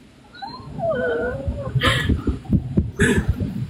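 A cat meowing once: a drawn-out cry that slides down in pitch and wavers, in the first half, followed by low muffled murmuring.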